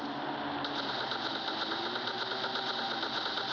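An engine-like mechanical sound runs under a dense noisy background, and a rapid, even rattle comes in about half a second in.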